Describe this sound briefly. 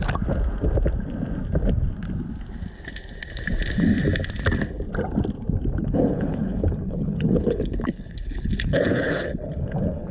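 Water rushing and sloshing against an underwater camera's housing, a steady low rumble.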